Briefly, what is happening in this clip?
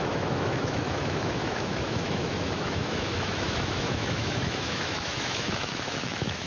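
Hailstorm.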